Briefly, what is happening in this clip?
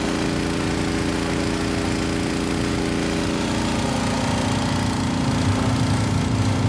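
Small gasoline engine of a Magnum 4000 Series Gold hot-water pressure washer running steadily under load.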